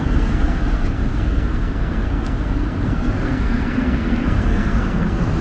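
Steady city street noise: the low, even rumble of road traffic.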